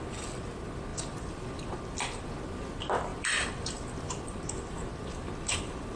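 Wet eating sounds from a king crab leg: meat picked and pulled from the shell with the fingers and eaten, heard as a few short wet clicks and snaps, the loudest a little under three and a half seconds in.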